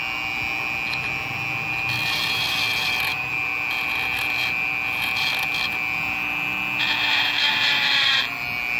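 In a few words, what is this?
rotary tool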